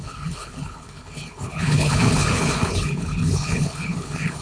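Sesame seeds being ground with a wooden pestle in a suribachi, a ridged Japanese mortar: rhythmic scraping and crunching that grows louder about two seconds in.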